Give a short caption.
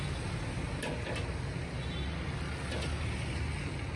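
Steady low rumble of street traffic, with about four sharp clinks of a steel ladle against a steel pan as rabri is scooped out.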